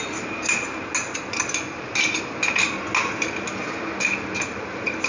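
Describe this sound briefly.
A steel spoon tapping and scraping inside a stainless steel mixer-grinder jar to knock a ground peanut mixture out over a steel bowl.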